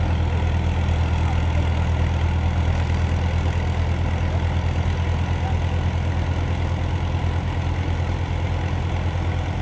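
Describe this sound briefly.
Farm tractor's engine running steadily at a constant speed.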